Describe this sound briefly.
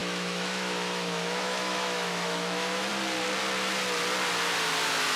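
Multi-engine modified pulling tractor, its supercharged engines at full throttle hauling a pulling sled.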